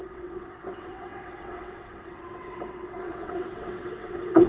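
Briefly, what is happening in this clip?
Ice hockey play heard at the net: skates scraping on the ice over a steady rink hum.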